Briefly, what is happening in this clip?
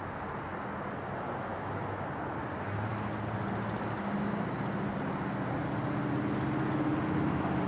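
Steady jet engine noise from a four-engine Airbus A380 on approach with its gear down.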